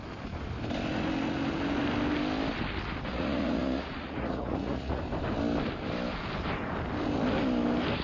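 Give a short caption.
Dirt bike engine running along a trail, its pitch rising and falling in short bursts as the throttle opens and closes.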